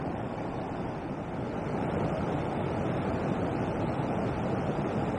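Steady rushing of water pouring over a river weir, mixed with wind on the microphone; it gets a little louder about two seconds in.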